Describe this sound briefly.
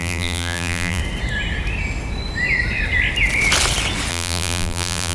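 Dry leaf litter and twigs rustling and crackling in several short bursts as a porcini is picked by hand from the forest floor, with small birds chirping on and off.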